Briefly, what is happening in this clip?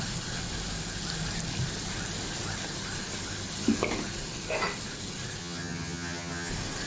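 Shredded banana blossom simmering in coconut milk in a wok, a steady sizzle, with a wooden spatula stirring through it. A few short knocks and clatters break in.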